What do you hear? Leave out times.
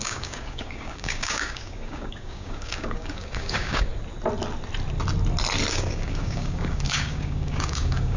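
Two people eating fuchka (panipuri) fast: crisp puffed shells cracked and bitten, with irregular crunches and chewing, the shells filled with spiced potato and dipped in tamarind water.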